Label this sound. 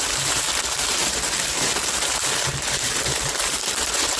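plastic bag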